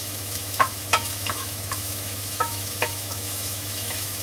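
Sliced onions sizzling as they fry in a non-stick frying pan, being cooked down to caramelize, while a wooden spatula stirs them. The spatula knocks against the pan about seven times, loudest about a second in.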